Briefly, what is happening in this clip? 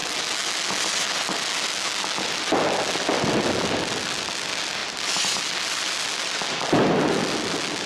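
New Year's fireworks and firecrackers going off in a dense, continuous crackle.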